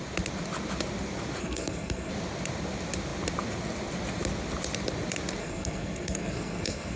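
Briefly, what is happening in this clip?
A small plastic food container tapped and shaken over a paper instant-noodle cup, with dried chili flakes and chicken-stock granules falling into it. The sound is a string of irregular sharp clicks and taps.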